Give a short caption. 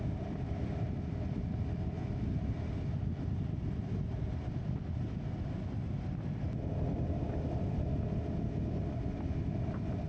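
CFMoto 250NK's single-cylinder engine running at a steady cruise, with wind noise over the camera's built-in microphone.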